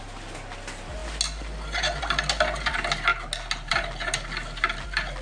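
A rod stirring liquid in a plastic jug. Quiet at first, then from about one and a half seconds in come rapid, irregular clicks and scrapes as the rod strikes and rubs the jug's wall. The liquid is gold chloride solution being stirred while sodium metabisulfite precipitates the gold.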